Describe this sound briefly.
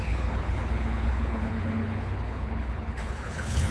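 A car being refuelled at a gas pump: fuel runs through the nozzle into the tank over a steady rumble of traffic and vehicles.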